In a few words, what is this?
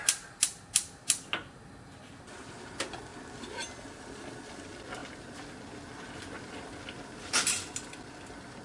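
gas stove igniter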